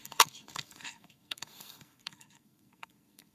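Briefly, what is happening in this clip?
Handling noise from a phone being moved about: irregular rubbing, scraping and knocks.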